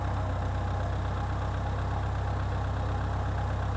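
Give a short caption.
A Farmall Cub tractor's four-cylinder flathead engine running steadily.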